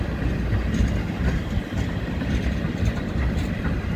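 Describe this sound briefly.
Freight train of tank cars and covered hoppers rolling past, a steady low rumble of steel wheels on rail with a few sharp clicks.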